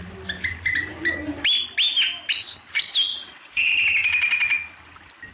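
Malaysian pied fantail (Rhipidura javanica) singing: a rapid run of short chirps, then sharp rising and looping whistled notes, and near the middle a fast, even trill that slowly falls in pitch.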